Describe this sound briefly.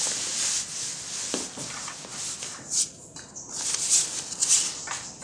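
Rustling of a backpack's waterproof parachute-fabric liner as it is gripped and pulled open, in irregular swishes.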